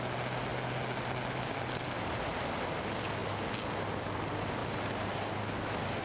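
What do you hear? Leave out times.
Honda CBF600S inline-four engine running while riding, heard through the GoPro's sealed waterproof housing: a loud, dense rushing noise over a low engine hum.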